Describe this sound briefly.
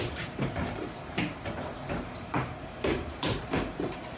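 Irregular knocks and taps: a child's footsteps and landings from jumps on a tile floor, mixed with plastic cups being set down on a wooden table.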